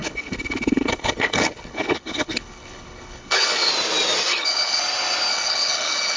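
A string of sharp metal clicks and clanks from a wrench working on fittings by the engine, then from about halfway a steady high whine of a power saw cutting through steel.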